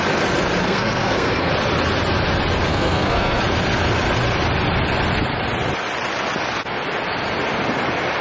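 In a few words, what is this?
traffic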